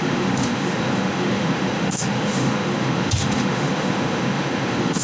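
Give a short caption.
A few faint, scattered clicks of a computer mouse and keyboard over quiet room tone, about six or seven in all.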